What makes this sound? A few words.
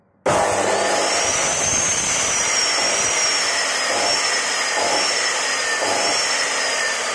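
cut-off saw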